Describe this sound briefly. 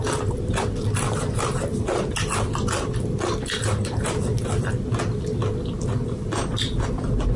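A person chewing and biting crunchy raw cabbage and green papaya salad: a run of irregular crisp crunches and mouth clicks.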